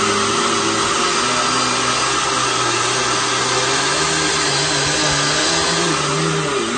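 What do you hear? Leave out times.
Dirt Devil Vision Wide Glide bagless upright vacuum cleaner running on carpet, its motor and brush roll humming steadily, the pitch wavering slightly as it is pushed back and forth.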